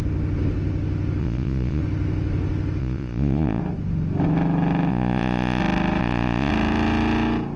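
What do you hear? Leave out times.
A 2015 Ford Mustang GT's 5.0-litre V8 running through American Racing headers, an H-pipe and Pure Thunder mufflers, with no catalytic converters or resonators.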